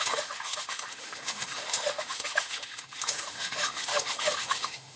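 A silicone whisk briskly stirring milk with sugar and starch in a metal pot: liquid sloshing with quick, irregular clicks and splashes. The mixture is whisked cold to keep the starch from forming lumps.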